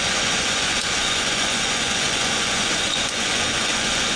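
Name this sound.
forge blower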